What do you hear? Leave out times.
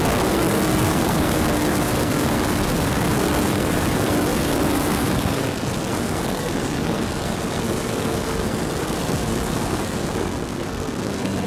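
E-flite PT-17 radio-controlled model biplane in flight, heard from its onboard camera: a steady rush of wind over the microphone, with the electric motor and propeller humming underneath. The hum's pitch shifts a few times.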